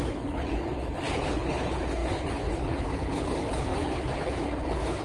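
Budd R32 subway car heard from inside while running through a tunnel: a loud, steady rumble of wheels on rail and running gear.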